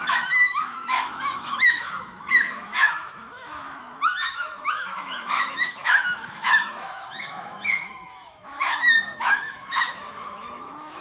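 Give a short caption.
Seven-week-old Malinois puppy yapping and barking in short, high-pitched calls, over and over, while it bites and tugs at a rag.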